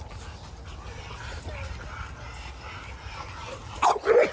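Pit bull barking: a quick run of loud, sharp barks begins about four seconds in, after a few seconds of only faint background.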